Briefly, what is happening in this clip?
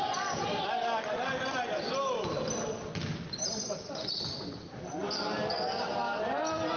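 Indoor basketball game sounds: a ball bouncing on a hardwood court amid the overlapping shouts and chatter of players and spectators, echoing in a large gym.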